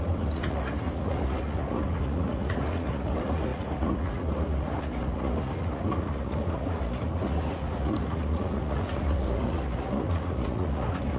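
Miele G 7310 SC dishwasher running its wash cycle: water spraying inside the tub over a steady low hum, with scattered light ticks.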